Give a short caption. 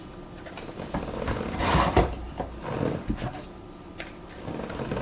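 Small handling sounds at a desk as trading cards and supplies are moved.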